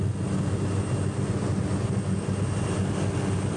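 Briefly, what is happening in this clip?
Light ski plane's engine and propeller running steadily as a loud, low drone.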